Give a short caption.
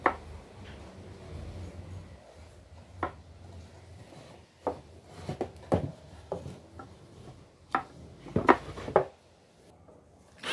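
Wooden boards handled and set down on a wooden workbench, with scattered light knocks and clicks.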